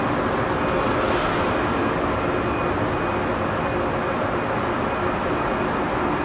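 Steady mechanical hum of a metro station: a metro train standing at the platform with its onboard equipment humming, and an escalator running, with a short faint hiss about half a second in.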